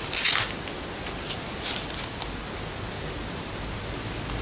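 Plastic comic bags rustling as bagged-and-boarded comics are handled, with a short, sharp crinkle about half a second in and lighter rustles around two seconds and near the end.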